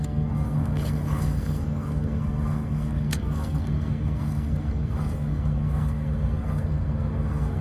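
A steady low mechanical hum, like a running motor, with a single sharp click about three seconds in.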